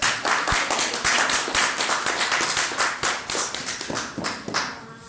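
A small audience clapping by hand: a dense run of claps that starts just after the beginning, holds for about five seconds and then thins out and dies away near the end.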